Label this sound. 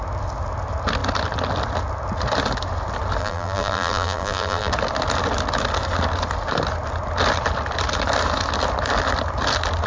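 staple gun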